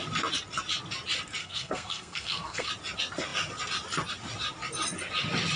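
Silk thread being wound round a folded cardboard piece: a faint, quick run of light rustling, scratching strokes as each turn is pulled over the card.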